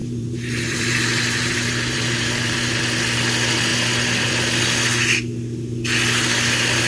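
Liquid nitrogen boiling off around a beaker of gasoline, a steady hiss that starts about half a second in, breaks off briefly near the end and then carries on.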